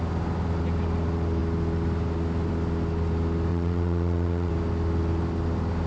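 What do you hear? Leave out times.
Single-engine piston airplane's engine and propeller running steadily, a loud, even drone heard from inside the cabin.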